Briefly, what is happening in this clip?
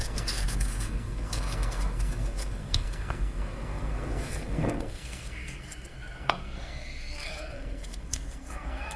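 Kitchen knife shaving the skin off a raw chayote, a run of short, irregular scraping cuts.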